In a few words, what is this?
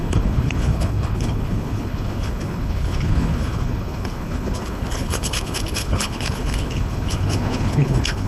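fish scaling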